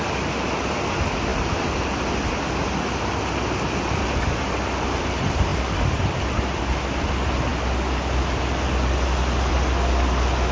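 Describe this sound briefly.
Shallow, fast mountain river rushing over rocks and riffles: a steady, full rush of water.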